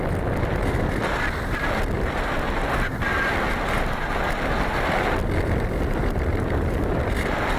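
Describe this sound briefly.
Air rushing over the microphone of a keyfob camera riding on an Easystar RC model plane in flight, a loud steady rush with no clear pitch.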